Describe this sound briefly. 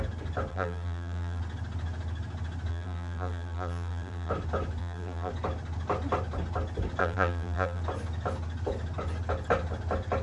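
Kitchen knife chopping food on a cutting board.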